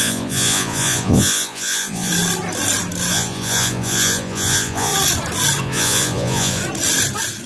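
Hand-pulled chain hoist lifting a diesel engine, its chain and mechanism clicking and rasping in a steady rhythm of about three strokes a second as the hand chain is hauled.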